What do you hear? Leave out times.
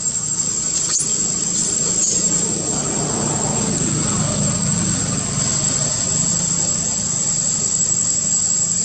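Steady high-pitched drone of insects, crickets or cicadas, in forest.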